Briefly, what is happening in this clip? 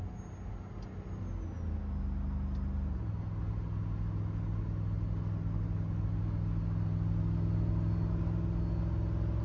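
Supercharged LT5 V8 of a swapped 1993 Chevy pickup, heard from inside the cab, pulling steadily at highway speed.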